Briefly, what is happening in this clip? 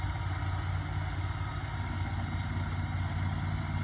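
An engine running steadily with a low drone, with no change in speed.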